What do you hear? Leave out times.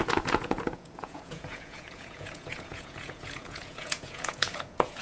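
A spoon stirring thin flour-and-water jeon batter in a glass bowl: wet swishing and scraping in bursts.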